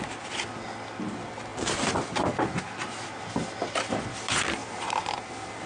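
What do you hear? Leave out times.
Irregular handling noises.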